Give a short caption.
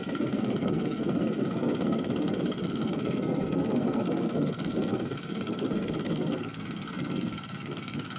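Engine of a two-wheel hand tractor running steadily under load while it ploughs, with a constant drone and an even engine note throughout.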